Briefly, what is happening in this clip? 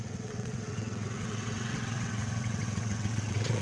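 Small motor scooter engine running steadily at low cruising speed.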